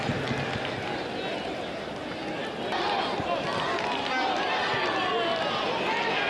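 Several voices calling and shouting on a football pitch, short overlapping calls over a steady outdoor background, growing busier about halfway through.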